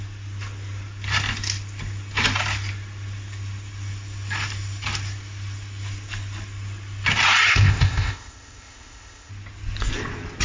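Kitchen handling noises at a gas hob: short rustles as fresh spinach leaves are pressed into a saucepan by hand, with one louder handling noise about seven seconds in, over a steady low hum. Near the end a kitchen cupboard is opened.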